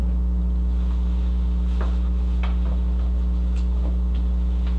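Steady low electrical mains hum on the recording, with a few faint clicks and knocks about two and four seconds in.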